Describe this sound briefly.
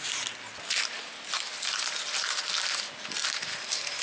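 Plastic masking and tape crinkling and tearing as they are peeled off a wheelbarrow tyre after its rim has been spray-painted.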